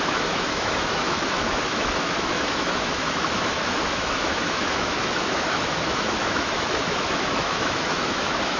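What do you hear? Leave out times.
Mountain river flowing, a steady, even rush of water.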